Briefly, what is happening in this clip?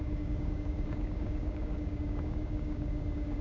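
Twin electric motors and propellers of a MyTwinDream FPV plane in cruise: a steady propeller hum held at constant throttle, over wind rushing past the onboard camera's microphone.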